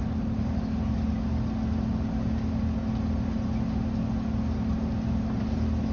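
A steady low mechanical hum, with a few faint light ticks near the end.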